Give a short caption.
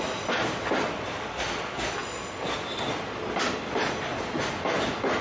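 Freight train's container flat wagons rolling slowly past over jointed track. The wheels clack in quick pairs, four pairs in all, as each bogie crosses a rail joint, over a steady rolling rumble.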